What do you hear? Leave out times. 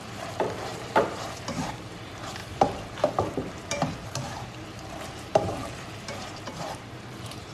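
Beef sizzling in a non-stick frying pan.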